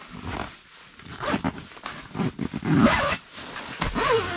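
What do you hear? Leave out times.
Cot being worked into its heavy canvas carry bag and zipped shut: canvas rustling and scraping in irregular bursts, with rasping zipper pulls.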